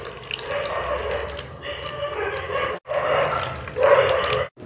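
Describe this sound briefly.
Steel spoon scraping and clinking against an aluminium kadai as grated coconut is stirred and turned, in quick irregular strokes.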